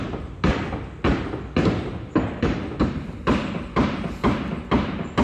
Soundscapes > Urban
Roofing Work in the Forest
Walking in the woods a group of roofers interrupted my thoughts. The reflections from the surrounding trees give this recording depth. Self Recorded on a Pixel 10 Pro